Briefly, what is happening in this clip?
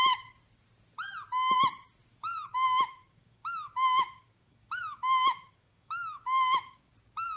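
A dog's squeaky plush toy squeaking over and over in a steady rhythm.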